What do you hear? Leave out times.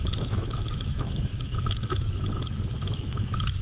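Wind rushing over the microphone on a moving mountain bike, with the tyres rumbling over a dirt singletrack and the bike rattling and clicking over bumps.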